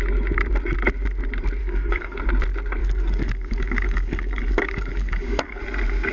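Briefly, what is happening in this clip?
Bicycle ridden fast over rough grassy ground: a heavy steady wind rumble on the microphone.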